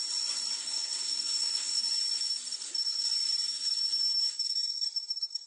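Retractable wave shade sail being pulled closed, its fabric runners sliding along the tensioned steel wires with a steady high-pitched hiss and whistle. It cuts off abruptly near the end as the shade reaches its stop.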